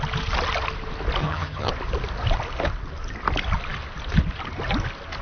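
Sea kayak paddling: small splashes and drips of water off the paddle blades and water lapping against the hull, irregular and ongoing.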